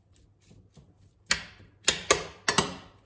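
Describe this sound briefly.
Metal fork and spoon tossing salad in a cut-glass bowl, clinking and scraping against the glass in irregular clusters of sharp knocks.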